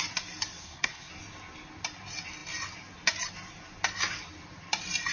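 Steel spoon scraping across a steel plate, sliding roasted sesame seeds, fennel and cumin into a container: a series of short, sharp metal-on-metal scrapes and clinks at uneven intervals.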